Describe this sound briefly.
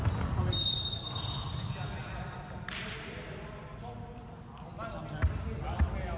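Basketball play on a hardwood court in a large, echoing gym: players' voices calling out.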